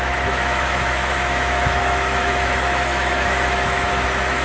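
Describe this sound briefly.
Boatyard travel lift running steadily as it lowers a sailboat in its slings.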